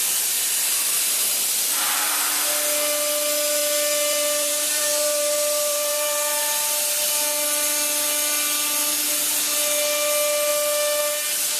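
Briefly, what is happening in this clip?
BCM2030S four-spindle CNC router running its spindles and routing a wood sheet: a steady high hiss with cutting noise throughout.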